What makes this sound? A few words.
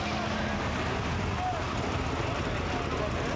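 car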